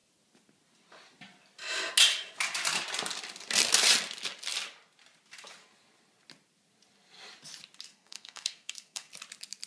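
Crinkling and rustling of packaging being handled and torn, in two long bouts in the first half, then a run of quick crackles near the end.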